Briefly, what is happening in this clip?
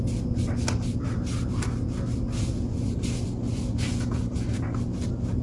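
Paintbrush being stroked over a wooden drawer front, a faint scratchy rubbing of bristles with many small ticks and taps, over a steady low hum.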